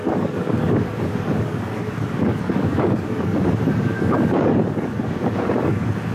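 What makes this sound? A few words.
jet engine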